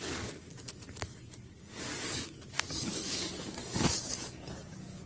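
A Renault Kwid's pleated cabin air filter being worked out of its plastic housing: rustling and scraping of the filter against the plastic, with a few sharp clicks in between.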